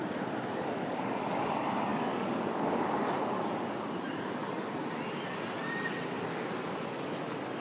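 Steady outdoor background rushing noise, with a short faint chirp about six seconds in.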